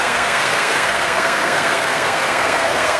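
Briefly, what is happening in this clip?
O scale model trains running around the track: a steady rushing hiss of wheels and motors, with a faint steady hum underneath.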